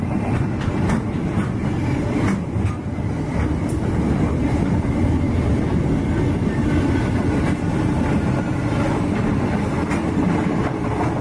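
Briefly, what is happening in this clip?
Freight train passing close by at speed: a steady, loud rumble of steel wheels on the rails, with clickety-clack over the rail joints.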